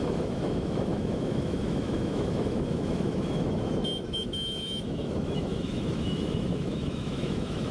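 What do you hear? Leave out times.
Road traffic heard from a moving motorbike: a steady rush of engine, tyre and wind noise.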